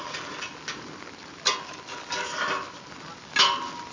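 Metal hand digging tools striking and scraping into wet, gravelly soil: three sharp strokes a little under two seconds apart, each followed by a gritty scrape.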